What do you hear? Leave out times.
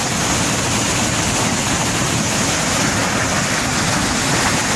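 Iguazú Falls: a large waterfall's loud, steady rush of falling water.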